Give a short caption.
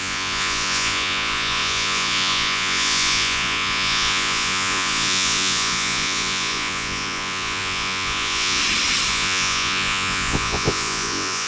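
Distant C-130J Super Hercules with its four turboprop engines running, heard as a steady high-pitched rushing noise that swells and eases.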